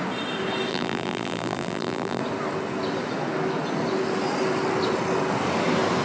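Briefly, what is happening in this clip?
City street ambience: a steady wash of traffic noise with a low running hum, and faint short high chirps and voices over it.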